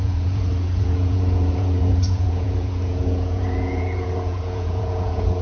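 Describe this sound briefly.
Cessna light aircraft's piston engine revving, held at steady revs: an even hum with several steady overtones.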